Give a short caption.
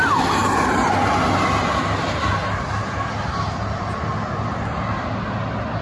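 Police car sirens approaching and passing.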